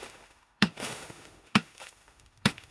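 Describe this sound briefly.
Hammer blows cracking and chipping the concrete fill of an old steel safe.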